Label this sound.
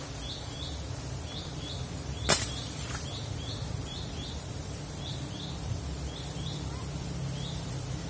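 rooster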